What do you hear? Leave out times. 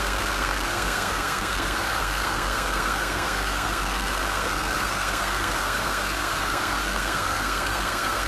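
Brushcutter running at full speed with its Cainz JIS-standard carbide-tipped saw blade held against rock: a steady, loud grinding hiss over the engine, abrading the blade's tips in a wear test.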